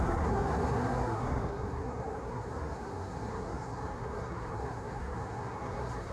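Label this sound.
steam locomotive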